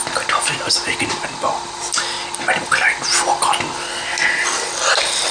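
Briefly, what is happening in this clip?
A metal fork scratching and clicking against a frying pan in short, irregular strokes, with soft whispering.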